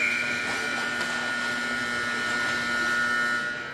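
Ice arena's horn sounding one long, buzzy blast of about four seconds that cuts off near the end.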